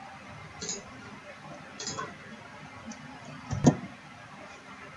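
A few faint clicks from a computer mouse and keyboard, the loudest just under four seconds in, over near silence.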